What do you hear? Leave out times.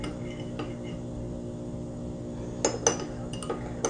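Metal teaspoon stirring tea in a ceramic teacup, clinking against the cup at irregular moments, over a steady low hum.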